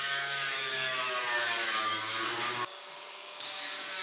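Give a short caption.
Angle grinder cutting the steel of an old fertiliser spreader's hopper, throwing sparks. The motor's whine sags and climbs again as the disc bites, and the sound breaks off and restarts abruptly a few times.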